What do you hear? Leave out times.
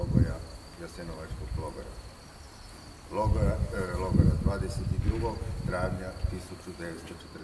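A man's voice reading a speech into microphones, in two stretches with a quieter pause between them. Underneath is a steady, thin, high-pitched whine.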